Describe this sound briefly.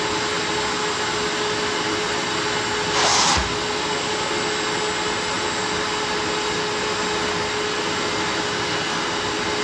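Small Shop-Vac wet/dry vacuum running through a clear hand extractor tool pressed into wet carpet, sucking disinfectant rinse and milk out of the carpet and pad.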